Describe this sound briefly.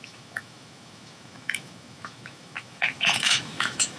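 Sparse small clicks and crackly handling noises from a paintball marker being handled on a tabletop.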